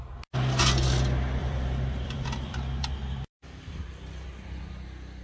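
A steady low mechanical hum with some noise over it, cut off abruptly twice by brief drops to silence, with a few light clicks shortly before the second cut.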